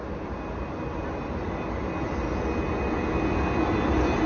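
GB Railfreight Class 92 electric locomotive 92043 running into the platform at the head of a train, its rumble and hum growing steadily louder as it draws closer.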